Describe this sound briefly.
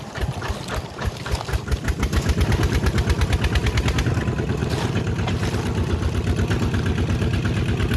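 Two-wheel walk-behind tractor's single-cylinder diesel engine chugging steadily as it pulls a trailer along a rough dirt track.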